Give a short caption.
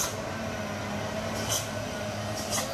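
Diesel engine of a Mitsubishi tanker truck running steadily under load as it climbs a steep grade.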